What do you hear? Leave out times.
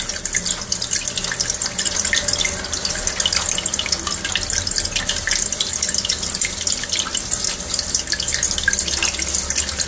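Flush water from a heating circuit being desludged, pouring out of a braided hose into a tub in a steady splashing stream.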